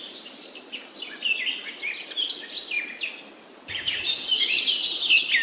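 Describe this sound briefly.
Birds chirping and singing: quick trills and short falling whistled notes that come in bursts, with brief lulls between them.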